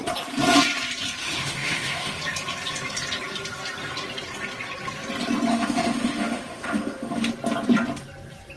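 A household toilet flushing with the lid down: it starts suddenly, and a rush of water runs for about eight seconds before dying down near the end.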